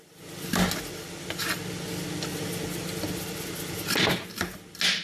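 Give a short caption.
Kitchen knife knocking on a cutting board while carrot rounds are cut into quarters: several sharp, irregularly spaced knocks over a steady low hum.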